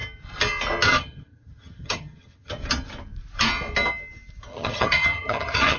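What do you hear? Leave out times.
Steel suspension drop bracket clanking against a Jeep Wrangler JL's frame and skid plate as it is forced into place by hand: a run of irregular metallic knocks with a ringing edge, coming in uneven clusters.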